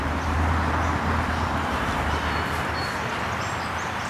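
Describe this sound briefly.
Outdoor park ambience: a steady low rumble of distant traffic with faint high chirps.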